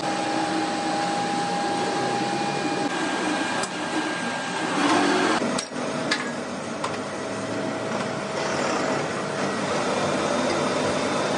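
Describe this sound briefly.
Metalworking machinery running: a steady mechanical din with a thin whining tone that jumps to a new pitch several times.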